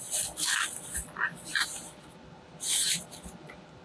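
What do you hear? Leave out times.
A leaf frozen brittle in liquid nitrogen crunching and crackling as gloved hands crush it, cracking into many small pieces. The crunching comes in several short bursts.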